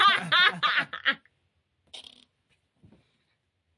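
A loud burst of laughter, broken into quick pitched pulses, lasting about a second and a half, then two faint short sounds and quiet.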